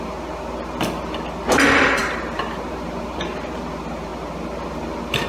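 Hand tools clicking and knocking against a wall-mounted electrical box as wiring is worked at it: a few sharp clicks, the loudest a quick cluster about two seconds in, over a steady low hum.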